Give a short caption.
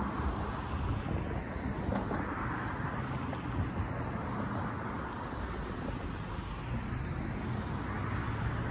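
Road traffic passing.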